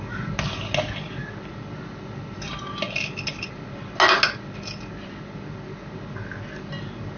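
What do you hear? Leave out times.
Metal spoon scooping raw rice filling from a bowl and pushing it into green peppers: scattered faint scrapes and clicks.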